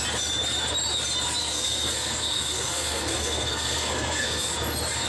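Caterpillar D6 bulldozer working: its diesel engine running steadily, with high-pitched squealing from the steel crawler tracks.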